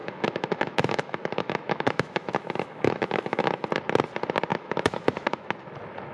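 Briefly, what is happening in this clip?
Fireworks display.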